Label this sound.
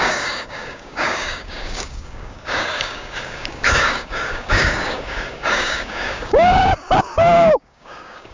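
man breathing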